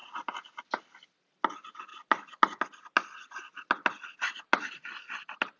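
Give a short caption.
Chalk writing on a blackboard: a rapid run of short scratching strokes.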